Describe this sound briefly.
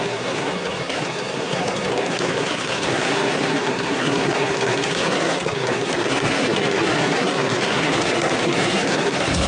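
Heavy rain hitting a car's windscreen and body, heard from inside the car. It starts abruptly.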